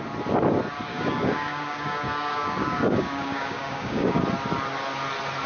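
Christy 7186 FC hovercraft's thrust engine and propeller running with a steady drone, heard from shore. Gusts of strong wind hit the microphone several times.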